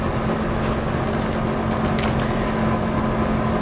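Steady low hum of commercial kitchen ventilation or equipment running, with a couple of faint taps as butter is cut on a board.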